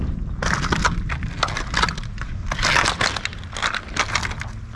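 Footsteps crunching over shell-covered beach rocks, about one step a second, growing fainter toward the end.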